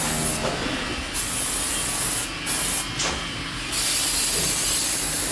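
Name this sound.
aerosol spray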